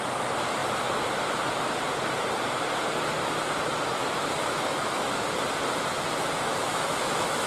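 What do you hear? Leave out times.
Ocean surf breaking and washing onto the beach, a steady roar of sea noise.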